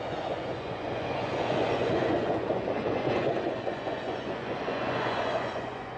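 Passenger cars of the Rio Grande Ski Train rolling past, with wheels clicking over rail joints in an irregular clickety-clack over a steady rumble. The sound cuts off suddenly near the end.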